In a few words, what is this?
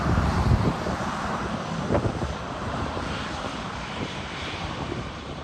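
jet engine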